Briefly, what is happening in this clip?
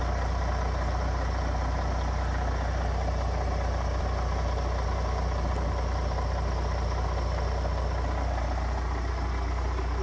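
MAN TGA 18.410 tractor unit's 10.5-litre six-cylinder diesel idling steadily, a deep even hum.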